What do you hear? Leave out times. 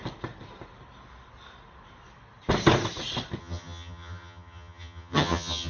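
Kicks and punches landing on an Everlast Powercore freestanding heavy bag.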